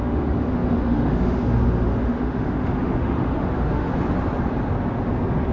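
Steady urban night ambience: a low, even rumble of distant traffic with a faint hum underneath.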